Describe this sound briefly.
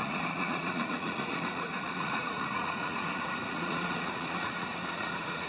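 Freight cars of a passing train rolling by.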